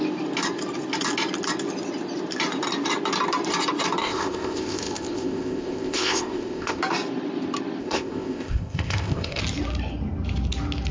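Clinks, taps and scrapes of a toaster oven's metal tray and a plate as food is slid out of the oven, over a steady low hum; the clatter stops about eight seconds in.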